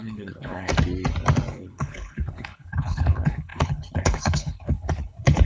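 Typing on a computer keyboard: a steady run of keystrokes with short pauses between them. A voice speaks under the typing.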